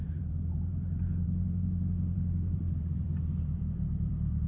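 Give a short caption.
Supercharged 6.2-litre LT4 V8 of a Chevrolet Camaro ZL1 1LE running at low, steady revs, heard from inside the cabin as an even low drone. A few faint ticks sit over it.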